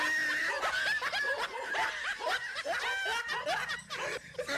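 Snickering and chuckling laughter, in short high-pitched bouts one after another.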